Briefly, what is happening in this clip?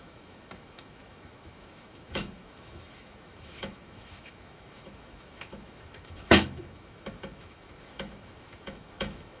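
Plastic sink drain trap being fitted and tightened by hand: scattered faint clicks and knocks of the plastic pipe pieces and slip nuts.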